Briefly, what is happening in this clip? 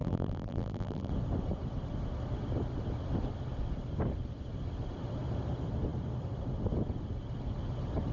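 Toyota Land Cruiser FZJ80's 4.5-litre inline-six idling steadily, heard from inside the cab, with wind noise on the microphone.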